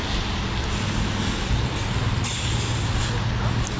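Steady outdoor noise in a wet parking lot: a continuous rushing hiss over a low rumble, with no distinct events.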